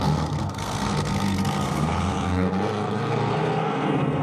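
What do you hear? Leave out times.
Car engine idling with a deep, steady rumble.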